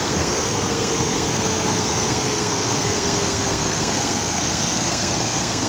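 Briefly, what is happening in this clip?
Overflow water from a full reservoir spilling over a dam's spillway and crashing down a rocky cascade: a loud, steady rush of falling water.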